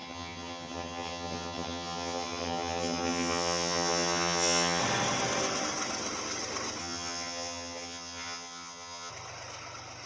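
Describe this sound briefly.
BNSF freight train's cars rumbling and clacking past.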